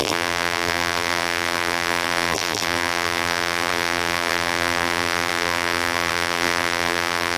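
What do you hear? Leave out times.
Steady background hiss.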